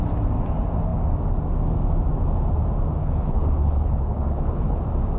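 2013 Honda Civic Si's 2.4-litre four-cylinder engine running steadily while the car moves slowly, a loud, even low rumble.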